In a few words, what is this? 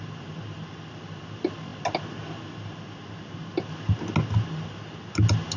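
computer mouse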